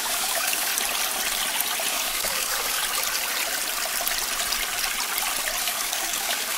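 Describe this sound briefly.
Steady running water, trickling evenly with no breaks.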